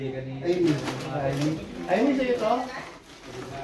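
People's voices in the room: wordless, drawn-out vocal sounds that rise and fall, with the loudest glide about two seconds in.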